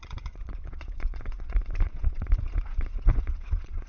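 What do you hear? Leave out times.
Quick footsteps of a paintball player running across grass, with gear rattling and knocking and a low rumble on the head-mounted camera.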